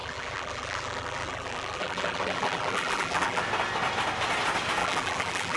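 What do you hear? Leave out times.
A train passing close by.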